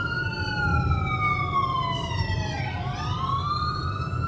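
A wailing emergency siren, its pitch falling slowly for about two seconds and then rising again, heard over the steady rumble of the car's road and engine noise inside the cabin.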